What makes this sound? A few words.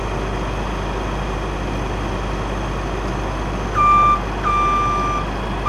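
backup alarm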